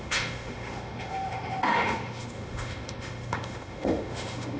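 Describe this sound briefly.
Dishes being handled while chili is served and stored.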